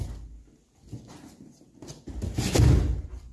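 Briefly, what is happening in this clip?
Several hollow thumps and scrabbles of a kitten jumping, pouncing and landing on a cardboard box top.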